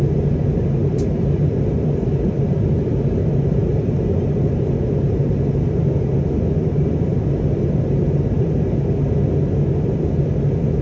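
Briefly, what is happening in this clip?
Steady low rumble inside the cabin of an Airbus A220-300 airliner in flight, from its Pratt & Whitney PW1500G geared turbofan engines and the airflow past the fuselage.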